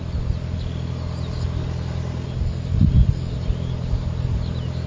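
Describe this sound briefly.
Light piston aircraft, a Cessna 172, running with a steady low drone of engine and propeller.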